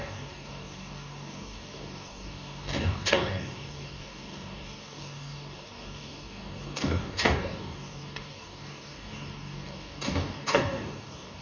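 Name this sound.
die-cutting machine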